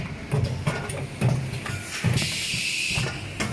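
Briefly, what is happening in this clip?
Automatic premade zipper-pouch packing machine running: continuous fast mechanical clicking and clatter over a low hum.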